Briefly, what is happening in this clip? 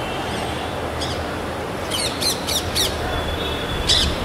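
Birds calling over a steady, faint hum of distant city traffic. A few soft chirps come first.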